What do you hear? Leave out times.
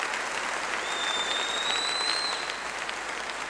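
Audience applauding.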